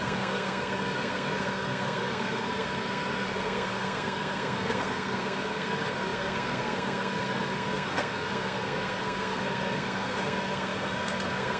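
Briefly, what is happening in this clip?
A pan of tteokbokki boiling on the stove, under a steady mechanical hum with a constant mid-pitched tone.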